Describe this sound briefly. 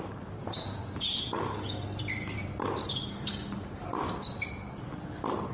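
Tennis rally on a hard court.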